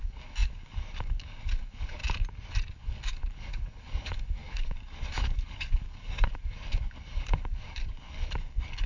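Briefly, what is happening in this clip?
Wind rumbling on the microphone of a GoPro riding on a motorcycle, with a fast, irregular run of knocks and rattles from the ride.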